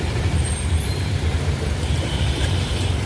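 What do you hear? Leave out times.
Traffic noise from a road jam, a heavy low rumble of vehicles, with several short vehicle horn toots sounding at intervals.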